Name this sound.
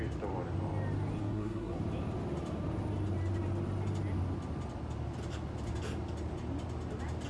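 bus engine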